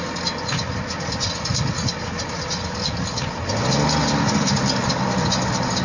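Diesel engine of a Case IH Maxxum 125 tractor running while it pulls a Case IH RB 344 round baler through hay, with the engine note rising about four seconds in. A fast, irregular clicking rattle of the working machinery runs over it.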